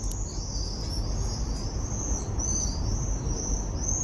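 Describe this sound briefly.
Dense, steady chorus of high-pitched outdoor chirping, with a low rumble underneath and a few faint clicks.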